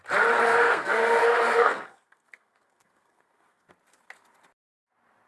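Handheld stick blender running for about one and a half seconds in thick cold-process soap batter that has reached light trace, then switched off. A motor whine with a slight dip midway.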